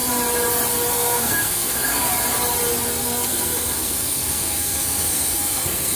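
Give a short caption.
CNC band saw running and cutting through a stack of wood blocks: a steady hiss, with faint hums that come and go.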